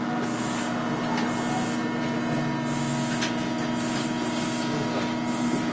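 Steady electrical hum with several constant tones and a faint hiss, from a Tokyo Monorail train standing at a platform with its doors open.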